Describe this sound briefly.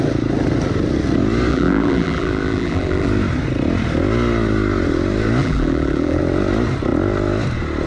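KTM 250 XCF single-cylinder four-stroke dirt bike engine heard from on the bike, running hard with its pitch rising and falling over and over as the throttle is worked on a trail ride.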